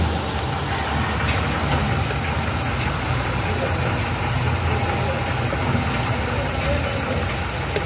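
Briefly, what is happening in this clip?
A steady low engine rumble, like a vehicle idling, with a few faint sharp clicks over it.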